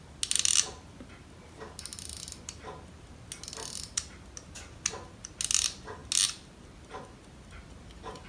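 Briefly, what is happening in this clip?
Pocket watch ticking faintly and steadily while it is handled, with several short scrapes and a few sharp metallic clicks from its case being worked shut in the fingers.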